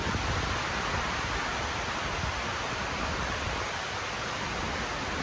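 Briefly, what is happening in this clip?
Fast mountain river rushing over rocks, a steady rush of water.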